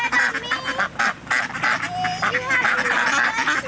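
A flock of white domestic ducks quacking in a continuous overlapping chorus of short calls as they crowd in to be hand-fed bread.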